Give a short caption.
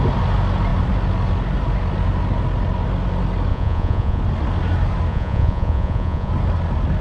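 Open safari jeep driving on a dirt track: a steady low engine rumble with road and body noise from the vehicle, heard from inside the open cab.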